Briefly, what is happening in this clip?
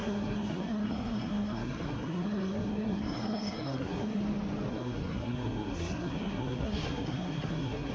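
MTR Kwun Tong Line train standing at the platform, its equipment giving a steady hum over a low station rumble, with a few faint short high beeps and clicks.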